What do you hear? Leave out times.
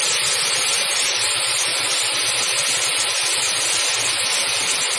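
Steady sizzling hiss of red-hot metal balls melting into a block of ice, the meltwater flashing to steam.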